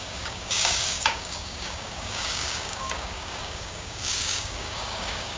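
Semolina-and-butter galettes being turned on a hot tadjine. There are three short, faint sizzles as they meet the pan, and a light click about a second in.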